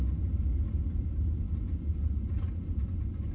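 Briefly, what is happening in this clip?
Cabin noise of a Boeing 777-300ER landing: a steady low rumble of engines and rushing air through final approach and onto the runway.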